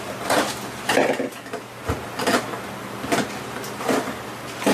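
A Labrador puppy rummaging inside an open refrigerator, its muzzle knocking and clattering against food containers on the shelves: a string of irregular sharp knocks, roughly one or two a second, with one duller thud about two seconds in.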